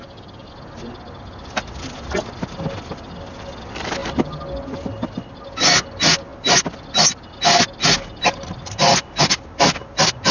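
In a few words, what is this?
wood rasping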